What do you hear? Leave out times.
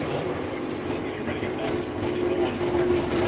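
Tractor engine and drivetrain running steadily under way, heard from inside the cab.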